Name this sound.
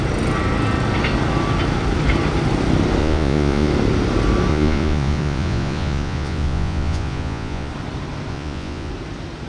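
train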